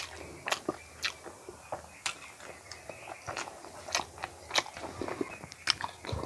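Close-miked mouth sounds of someone chewing a mouthful of rice and duck egg curry: irregular wet smacks and clicks, two or three a second.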